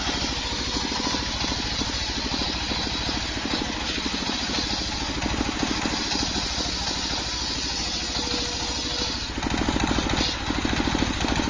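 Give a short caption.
Belt-driven circular saw bench ripping a sengon (albasia) log lengthwise, the blade's cutting whine over the steady run of the stationary engine that drives it. The cutting note shifts a few times as the log is pushed through.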